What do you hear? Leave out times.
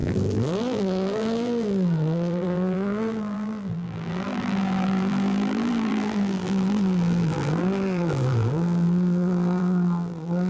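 Tuned Volvo rally car engine revving hard at full throttle.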